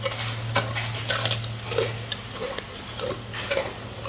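Gorilla chewing lettuce: crisp crunches and wet mouth smacks at a steady rhythm, a little under two chews a second.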